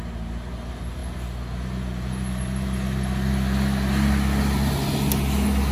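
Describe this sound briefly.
Coach bus diesel engines passing on a hill road.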